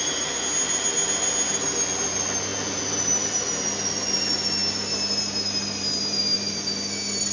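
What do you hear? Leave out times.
Zanussi Lindo300 washing machine starting an intermediate spin.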